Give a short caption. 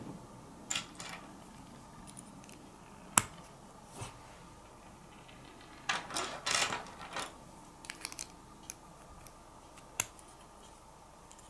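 K'nex plastic rods and connectors being snapped and pressed together by hand: scattered sharp clicks.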